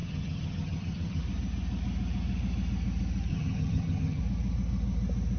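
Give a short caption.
1995 Pontiac Firebird Formula Firehawk's 5.7-litre LT1 V8 idling with a deep, steady rumble.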